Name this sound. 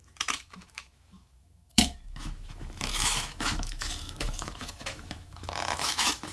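pouring drink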